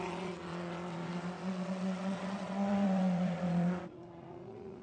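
Folkrace cars' engines running hard at high revs, a steady engine note over a loud hiss. It cuts off abruptly about four seconds in, dropping to a quieter, more distant engine sound.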